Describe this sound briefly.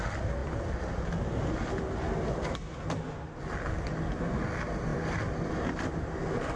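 Skateboard wheels rolling over concrete, a steady close rolling noise, with a few sharp knocks scattered through it.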